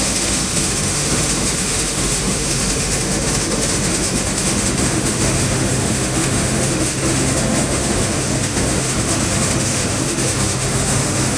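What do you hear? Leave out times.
Crop thresher running at steady speed.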